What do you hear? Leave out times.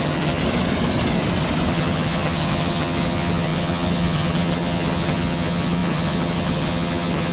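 Kubota DC-105X combine harvester's diesel engine running steadily: a constant low drone with a few steady whining tones above it.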